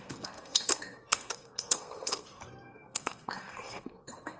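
Close-miked eating sounds of someone chewing a steamed momo: irregular sharp clicks and smacks, a few of them close together.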